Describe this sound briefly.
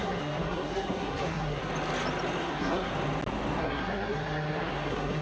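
Kioti NS6010 compact tractor's diesel engine running steadily under load as it drives and works the grapple loader.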